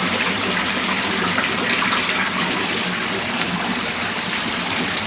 Heinerscheid, Luxemburg - Kalborn, Kalborn Mill, fish basin
An der Kalborner Mühle in einem alten Gebäudeteil der historischen Mühle, der als Standort für die zur Muschelverbreitung benötigten Fischbecken genutzt wird.
Inside an old building part of the historical mill, that is now used to place fish basins. The fish are needed to ring back the mussels into the river water.